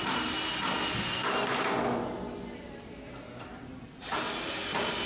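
Worx Switchdriver cordless drill-driver running a 2-inch lag screw into a pine batten at its lowest clutch setting. It runs in two bursts of a few seconds each with a pause between, and the first ends in a louder burst.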